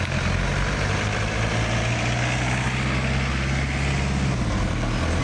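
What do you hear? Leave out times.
Volkswagen cars driving in one after another, engines running and changing pitch as they slow, turn and pull away.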